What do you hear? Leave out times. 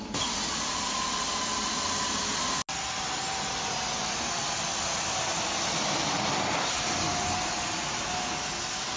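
Carpet extraction wand spraying and sucking water out of carpet.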